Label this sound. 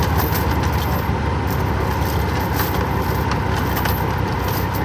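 truck engine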